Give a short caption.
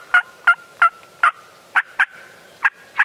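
Wild turkey yelping.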